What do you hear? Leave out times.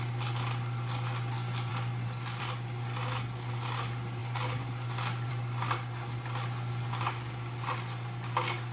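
Horizontal slow juicer running with a steady low motor hum, with irregular crackling and crunching as vegetables are pushed down the feed chute and crushed by the auger.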